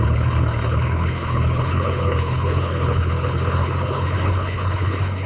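Small farm tractor's diesel engine running steadily under heavy load as it pulls a loaded trolley up a sandy slope, hard enough to lift its front wheels.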